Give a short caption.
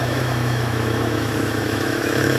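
Modified Honda C70 motorcycle engine running under way, its note rising and falling with the throttle.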